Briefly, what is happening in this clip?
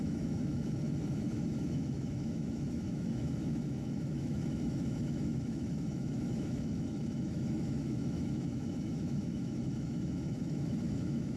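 Steady, deep cabin noise of a jet airliner in flight: its engines and the airflow around the fuselage, heard from inside the cabin.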